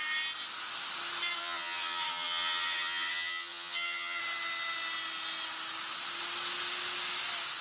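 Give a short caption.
A steel blade is worked back and forth on a sharpening stone, a rough scraping rhythm.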